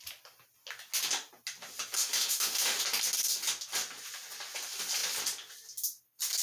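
Plastic snack pouch of chocolate bark being opened and handled: the packaging crinkles and rustles in a dense run of crackles. It stops briefly near the end, then gives one more short rustle as a wrapped piece is pulled out.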